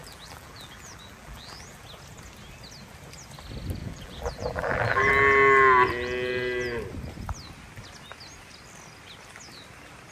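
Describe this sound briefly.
Cattle mooing over and over.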